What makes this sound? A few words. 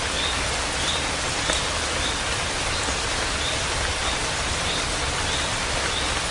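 ambient noise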